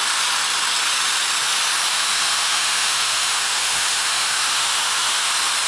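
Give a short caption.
Electric drill spinning a sanding disc against the steel face of an old double-bit axe head, sanding off rust: a loud, steady whir and hiss.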